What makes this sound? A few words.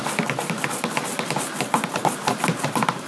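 toothbrush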